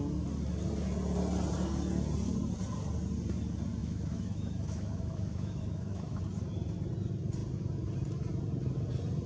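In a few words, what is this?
engine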